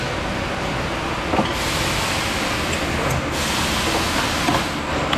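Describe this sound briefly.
A loud, steady machine noise runs through the shop the whole time, with a few light metallic clicks and taps from hand tools as a brake caliper and its bolts are fitted.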